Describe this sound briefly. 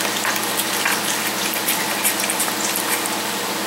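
Siamese cat chewing a freshly caught meadow vole.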